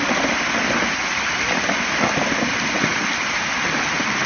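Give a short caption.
Shallow creek water rushing steadily over rocks and a small ledge waterfall, with occasional splashing from boots wading through the water.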